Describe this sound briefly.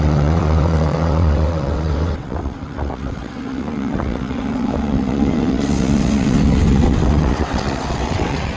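Diesel semi trucks hauling shipping containers drive past one after another on a highway, mixed with passing cars. The rumble of each truck swells as it passes close and fades away, and the engine pitch shifts up and down as it goes.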